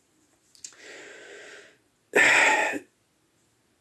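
A man breathing in a pause between sentences: a faint breath about a second in, then a louder, short breath through the nose or mouth about two and a half seconds in.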